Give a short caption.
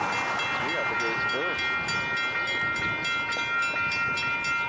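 Railroad grade-crossing warning bell ringing continuously with rapid, even strikes, the warning for an approaching train.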